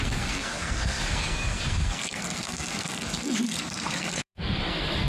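Swimming-pool water running and splashing, with small trickles and light splashes. The sound drops out for a moment about four seconds in.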